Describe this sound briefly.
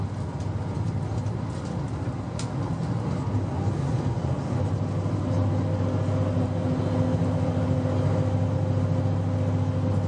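Cabin noise inside a KiHa 189 series diesel express railcar running at about 115 km/h.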